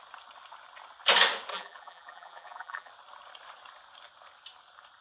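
Curry bubbling at a simmer in an open pan, a steady faint crackling. About a second in there is one sharp clatter, and a smaller one follows just after.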